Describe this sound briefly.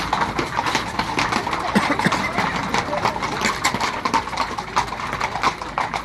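Many horses walking on a paved street, their hooves clip-clopping in an irregular, overlapping patter, with people's voices in the background.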